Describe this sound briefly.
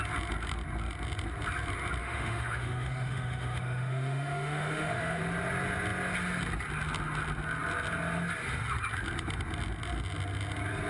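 Turbocharged Chevrolet Sonic's four-cylinder engine revving up and down repeatedly as the car is driven hard through an autocross course, heard from the front bumper over a steady rushing noise.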